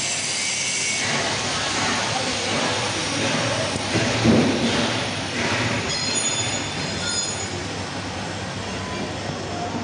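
Compressed air hissing through an air-driven tube leak detector gun held to a heat-exchanger tube as it pulls vacuum on the tube: a steady loud hiss that drops somewhat about halfway through, with brief high whistles about two thirds of the way in.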